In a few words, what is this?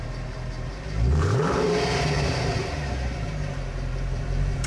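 car engine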